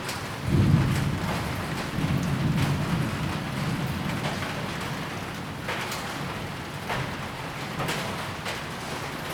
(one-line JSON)
{"title": "大仁街, Tamsui District, New Taipei City - heavy rain", "date": "2016-04-13 06:05:00", "description": "thunderstorm, Traffic Sound\nZoom H2n MS+XY", "latitude": "25.18", "longitude": "121.44", "altitude": "45", "timezone": "Asia/Taipei"}